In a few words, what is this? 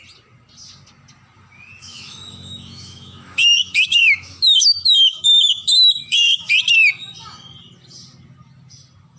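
magpie-robin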